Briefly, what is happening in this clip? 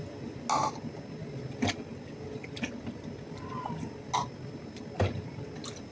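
Soapy dishes being rinsed by hand in a basin of clean water in a stainless steel sink: water splashing and dripping, with clinks and clatters of the dishes being handled and set down.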